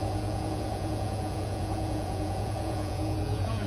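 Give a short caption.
Bendix front-loading washing machine on its final spin, drum turning fast with a steady low hum, spinning an unbalanced load.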